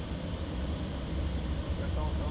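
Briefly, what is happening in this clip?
Steady flight-deck noise of an airliner in flight: a loud, even low rush of airflow and engines filling the cockpit.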